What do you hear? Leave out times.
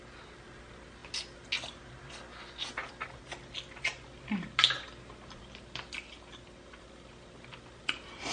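Snow crab leg shells being cracked and pulled apart by hand, with irregular sharp cracks and snaps alongside the wet mouth sounds of eating.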